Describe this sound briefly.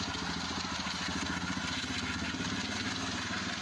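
Indian Railways ALCO-type diesel locomotive engines working hard as they pull a passenger train away, their rapid exhaust beats chugging steadily under a continuous low engine drone.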